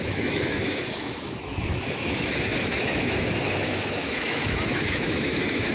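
Small waves washing up on a sandy shore, swelling twice, with wind buffeting the microphone.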